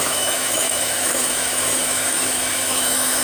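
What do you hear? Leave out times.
Electric hand mixer running steadily with its beaters whisking egg whites into a foam in a glass bowl, a constant motor whine.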